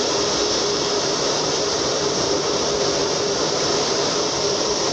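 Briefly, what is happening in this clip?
Airbus A340-600's four Rolls-Royce Trent 500 turbofan engines at taxi power as the jet rolls slowly forward: a steady, loud rush of jet noise with a constant mid-pitched whine.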